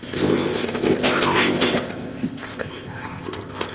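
A flock of birds flapping their wings as they take off, a fluttering clatter that is loudest in the first two seconds and then dies down.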